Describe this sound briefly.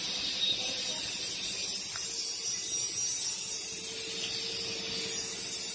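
CNC wood lathe cutting a spinning wooden bowl blank: a steady hiss of the cutters shaving wood.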